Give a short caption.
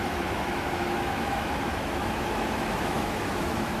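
A Renfe electric multiple-unit train rolling slowly past along the platform, a steady rushing hum from its equipment with a faint tone that rises slowly as it gathers speed.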